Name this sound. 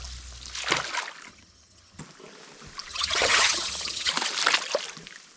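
canoe paddling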